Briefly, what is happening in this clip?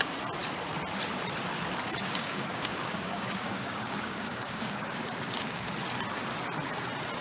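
A mountain stream running steadily, with scattered sharp clicks over the rush of water.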